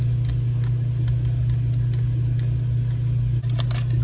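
Steady low hum with a few faint clicks of the plastic chassis and wheel truck of an O gauge model diesel locomotive being handled.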